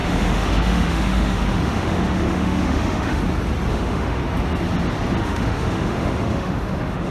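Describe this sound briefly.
Busy city street ambience: traffic and the chatter of passing pedestrians.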